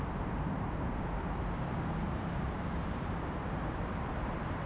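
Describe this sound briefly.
Steady road traffic noise from a busy multi-lane road: a dense wash of many engines and tyres.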